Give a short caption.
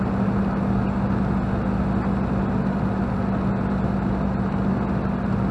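Spitfire's piston V12 engine and propeller droning steadily in flight, heard from inside the cockpit with airflow rushing past the canopy.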